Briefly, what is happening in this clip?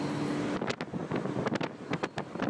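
Honda S2000 four-cylinder engine pulling hard at autobahn speed.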